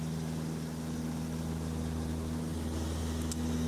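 Steady low drone of a light aircraft's engine and propeller, heard inside the cabin in cruising flight.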